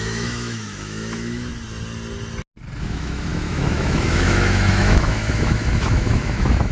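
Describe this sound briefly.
Small motor scooter engine revving, its pitch rising and falling as the rider holds a wheelie.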